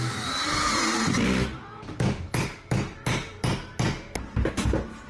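A cordless drill whirring as it drives a screw into drywall. It stops after about a second and a half, and then a hammer strikes overhead in a steady run of blows, about three a second.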